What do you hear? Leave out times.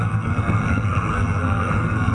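A vehicle's engine running steadily at road speed, with wind and road noise on a low-mounted action camera.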